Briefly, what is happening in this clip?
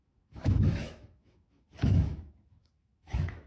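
A dog and a cat play-fighting.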